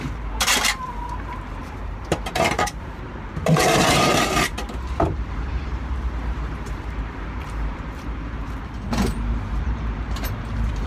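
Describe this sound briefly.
Metal shovel scraping across the floor as soiled bedding is scooped up: several separate scrapes and metallic clinks.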